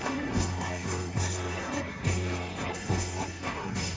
folk singers, agricultural initiative gives bags full of apples to people
Oporto, Portugal, 16 October, ~14:00